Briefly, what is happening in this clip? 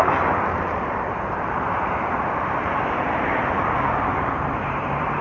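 Steady rushing noise of wind and road traffic heard from a moving bicycle.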